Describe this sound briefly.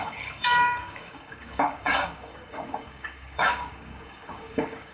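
Perforated metal ladle stirring thick chicken gravy in a metal kadai, knocking and scraping against the pan in a dozen or so sharp clinks, one ringing out briefly.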